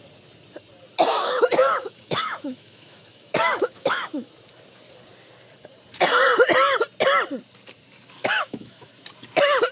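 A woman coughing and clearing her throat in repeated short fits, her reaction to smoke and fumes filling the room.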